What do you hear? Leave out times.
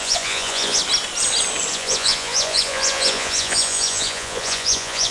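Eurasian coot chicks peeping around a feeding adult.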